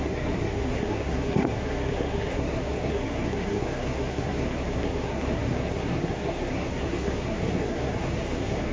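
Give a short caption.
Self-levelling rear air suspension compressor of a BMW E61 525xd running steadily with a hum, pumping air to raise the rear of the car after being replaced.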